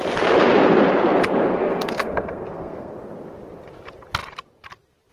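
A single hunting-rifle shot at a roebuck: one sharp crack whose report rolls away and fades over about five seconds. Several sharp clicks come through the fading echo, and the sound cuts off abruptly near the end.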